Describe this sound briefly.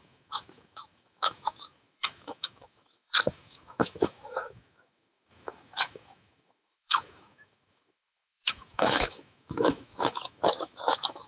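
Close-miked eating sounds: wet chewing and lip smacks of fried catfish and rice eaten by hand, and crisp bites of raw cucumber.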